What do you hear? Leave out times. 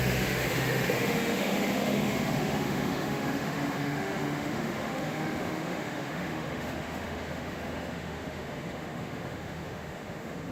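Electric wheelchair rolling over interlocking paving stones: its tyres and front casters rumble and rattle, with some wobble noise from the front casters because of the load on the back, over a low motor hum. No grinding comes from the reduction gearbox on this uphill run.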